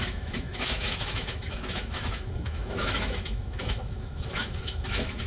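Raw sweet potato fries being pushed around on a metal sheet pan by hand: a few short, light clicks and scrapes, the clearest about a second in and about three seconds in, over a low steady hum.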